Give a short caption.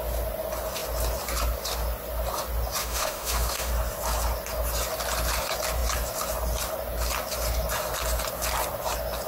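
Hands flipping through a stack of vintage paper cards and ephemera in a box: irregular crisp paper flicks and rustles. A faint steady hum runs underneath.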